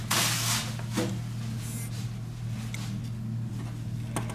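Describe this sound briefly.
Light handling noises of a disassembled smartphone and its USB charging cable.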